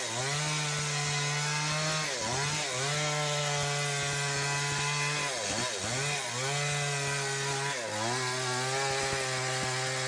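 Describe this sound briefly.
Stihl chainsaw cutting through a thick wooden slab at full throttle.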